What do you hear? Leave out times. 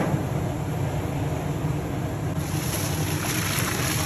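Cooking at a giant aluminium pot of rice porridge: a steady low rumble from the burner under it runs throughout. Every so often there is a sharp metal clank of the lid or pot. Now and then comes a hissing rush as dry ingredients are poured in.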